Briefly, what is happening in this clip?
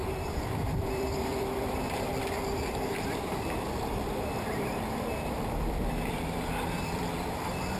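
Radio-controlled off-road short-course trucks racing on a dirt track, heard from the drivers' stand.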